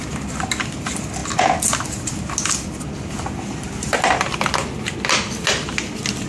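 Irregular plastic clicks and knocks as a CRRT tubing set is handled and fitted onto the front of a Prismaflex machine, a few of them sharper and louder, over a low room hum.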